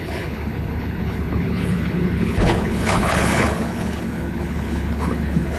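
A single sharp knock a little under halfway through, followed by a few fainter knocks and rustles, over a steady low hum.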